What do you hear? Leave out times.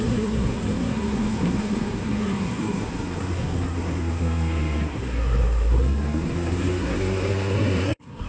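Wheel loader's diesel engine running and revving up and down as it works. Late on, gravel pours from its bucket into a dump truck's bed with a hiss.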